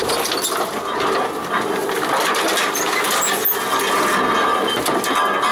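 Off-road vehicle driving slowly over a rough, rutted track, heard from the cab. The engine runs with a steady drone under continual knocks and rattles from the body and suspension as it bounces over the ruts.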